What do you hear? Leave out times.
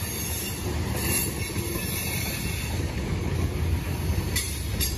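Freight train of covered hopper cars rolling past at close range: a steady rumble of steel wheels on rail, with scattered sharp clicks and clacks from the wheels and car couplings.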